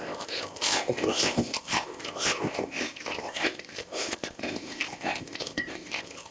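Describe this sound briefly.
Close-miked chewing with many sharp crunches in quick succession, as a sauce-coated Hot Cheeto is bitten and chewed.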